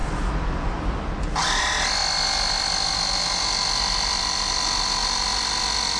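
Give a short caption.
Bosch EasyPump cordless mini compressor running steadily with a high whine as it inflates an electric scooter tyre from 1.3 to 3 bar.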